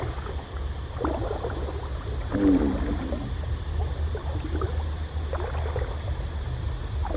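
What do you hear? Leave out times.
Water splashing and sloshing in a shallow stream as a person wades and grabs at a fish with bare hands, in short irregular splashes.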